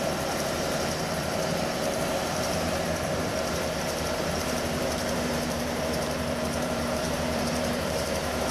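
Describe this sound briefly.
Tractor-driven forage wagon unloading chopped corn silage: the tractor's diesel engine runs steadily, powering the wagon's unloading conveyor as the silage spills out onto the pile.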